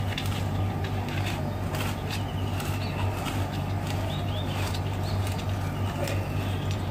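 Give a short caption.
Small birds chirping intermittently over a steady low hum, with scattered faint clicks.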